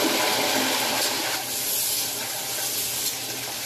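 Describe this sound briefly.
Cauliflower and potato pieces tipped into hot oil in a steel kadhai, sizzling loudly.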